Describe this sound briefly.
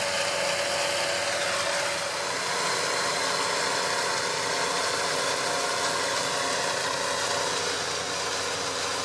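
New Holland tractors' diesel engines running steadily under load, pulling a trailed potato harvester and a potato trailer. The engine tone changes abruptly a few times.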